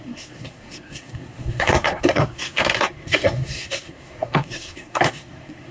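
Filled plastic bottles being picked up and packed into a fabric bag: a run of light plastic crinkles, rustles and small knocks, then two sharp clicks nearer the end.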